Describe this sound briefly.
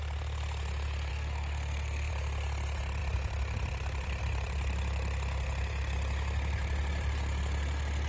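Swaraj 855 4x4 tractor's three-cylinder diesel engine running steadily under load, pulling an 11-tine cultivator.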